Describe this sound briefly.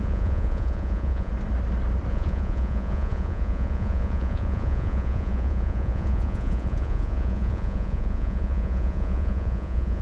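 John Deere 60G mini excavator's diesel engine running steadily, heard from the operator's seat.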